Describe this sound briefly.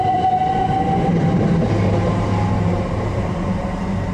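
GWR Class 387 Electrostar electric multiple unit pulling away from the station, its traction motors whining in a slowly rising pitch as it accelerates.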